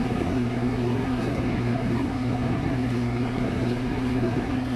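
A steady low hum with a constant pitch, unchanging throughout, over a faint even hiss.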